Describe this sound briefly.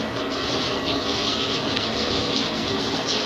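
Continuous dense chirping of many small birds.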